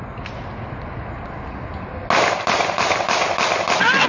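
A rapid string of about seven handgun shots in under two seconds, a police officer firing into a stopped car, recorded by a police car's dashcam microphone. It follows a couple of seconds of low rumble.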